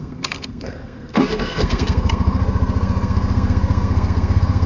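Honda Navi's small single-cylinder four-stroke engine cold-started: a few light clicks, then a brief crank about a second in, and the engine catches and settles into a steady, even idle to warm up.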